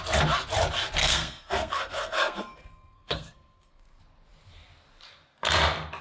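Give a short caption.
A hand saw cutting through a PVC pipe, rapid back-and-forth strokes in three long runs separated by short pauses. A few sharp knocks come just before the first run.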